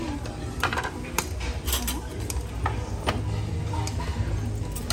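Clatter of plastic food trays and dishes being set down on a table: a string of sharp clinks and knocks over a low steady hum.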